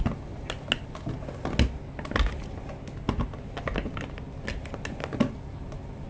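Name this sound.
cat playing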